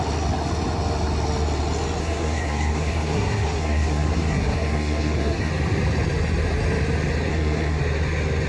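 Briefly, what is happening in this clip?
Diesel engines of earthmoving machinery running steadily.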